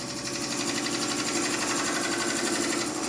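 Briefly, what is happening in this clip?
Turning gouge cutting into wood spinning on a Oneway wood lathe.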